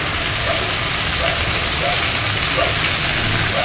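Chicken pieces, green pepper and onion frying in a pan in a soy and cane-molasses sauce, giving a steady, fairly quiet sizzle.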